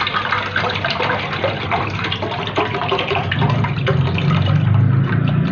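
Milk pouring from a carton into a steel saucepan, a steady splashing stream that thins out near the end as the carton empties. A low hum comes in about three and a half seconds in.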